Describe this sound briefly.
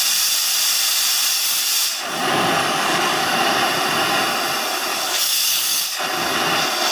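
Oxy-fuel heating torch hissing as its flame heats the tie-rod eye of a backhoe's steering knuckle. The hiss surges and eases.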